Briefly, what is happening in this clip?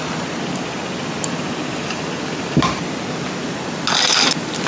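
A metal spoon stirring thick gochujang sauce in a plastic measuring cup.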